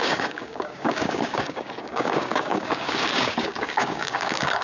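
Plastic shrink-wrap crinkling and a cardboard trading-card box being opened and handled, with foil card packs rustling: an irregular run of crackles and light taps.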